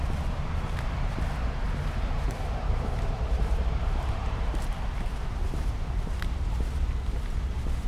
Soundscapes > Urban
Walking through the hall and corridor under the station platforms - Warsaw-East International Railway Station
Tascam DR680 Mk2 and two Audio-Technica U851